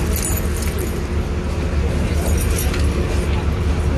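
Outdoor ambience: a steady low rumble on the microphone, with a sharp click about half a second in and some faint light, high jingling.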